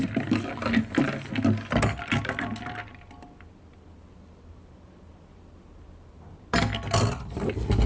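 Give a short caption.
Milk pouring into a stainless steel bowl of diced watermelon.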